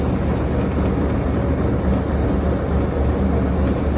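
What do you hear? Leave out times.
Hotpoint WD860 washer-dryer spinning its drum.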